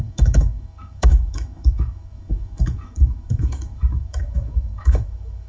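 Computer keyboard being typed on: an uneven run of quick keystrokes, one louder stroke about a second in.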